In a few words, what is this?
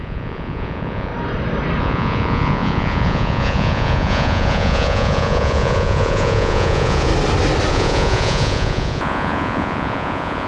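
jet airliner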